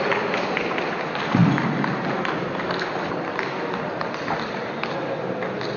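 Table tennis balls clicking off bats and tables in irregular rally strokes, from several tables at once. A single low thump about one and a half seconds in.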